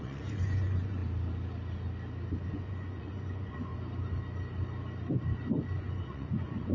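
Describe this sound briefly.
A vehicle's engine and road noise heard from inside it as it drives slowly.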